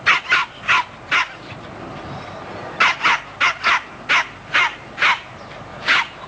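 Plummer terrier barking in short, sharp, high barks: a quick burst of five, a pause of about a second and a half, then a steady run of about nine more.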